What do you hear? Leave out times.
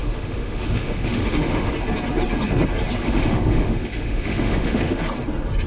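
Pivot Switchblade mountain bike rolling fast down a dirt singletrack: a steady rush of wind on the microphone mixed with tyre noise on the dirt and the clatter and rattle of the bike over bumps.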